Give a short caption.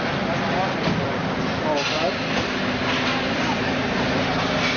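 Semi tractor's diesel engine running steadily in a large hall.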